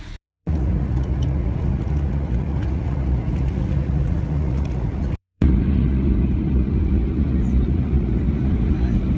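Loud, steady low rumble of a jet airliner's engines heard inside the cabin from a window seat over the wing. A brief quieter stretch of cabin chatter comes before it, and a short break occurs about five and a half seconds in.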